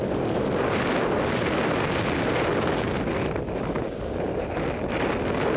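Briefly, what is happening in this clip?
Steady rush of wind over an action camera's microphone while skiing downhill, mixed with skis sliding and scraping over packed snow.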